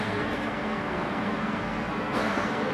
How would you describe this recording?
Platform ambience, voices, trains passing by. Tech Note : Sony PCM-D100 internal microphones, wide position.